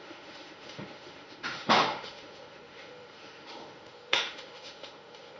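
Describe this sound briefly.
West Highland White Terrier puppies at play.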